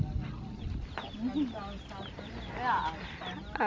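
Domestic chickens clucking in short, scattered calls, with low voices in the background.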